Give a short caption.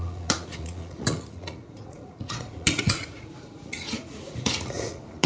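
Metal spoon and fork clinking and scraping against a plate while scooping rice, in irregular sharp clicks.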